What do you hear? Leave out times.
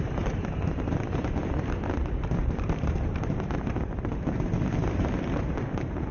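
Aerial fireworks shells bursting in a continuous barrage: a steady low rumble with many overlapping bangs and crackles.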